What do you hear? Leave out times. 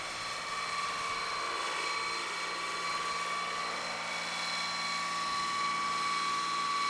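Large scale radio-controlled Boeing CH-47 Chinook tandem-rotor helicopter in flight.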